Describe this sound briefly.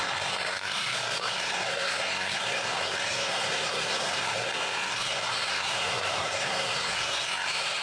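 Antique farm tractor engine running steadily at a tractor pull.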